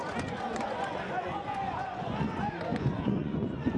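Several voices shouting and calling over one another across a football pitch, from players and spectators, with a few sharp clicks among them.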